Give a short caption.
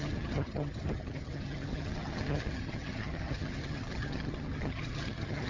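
Wind buffeting the microphone over mountain bike tyres running down a dirt trail, with occasional knocks and rattles from the bike.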